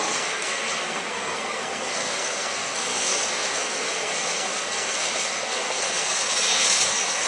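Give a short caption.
Mount Washington Cog Railway train, a locomotive and coach, coming down the steep cog track with a steady mechanical drone.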